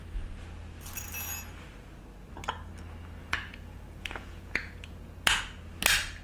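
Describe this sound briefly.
Glass clinks and clicks of a WECK glass jar being closed: the glass lid knocking on the jar, a few strokes ringing briefly.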